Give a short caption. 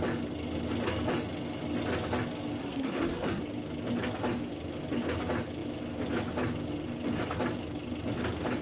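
Ten-die tablet press machine running.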